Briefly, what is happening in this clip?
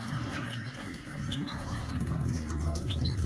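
Water trickling steadily in a small decorative rock fountain.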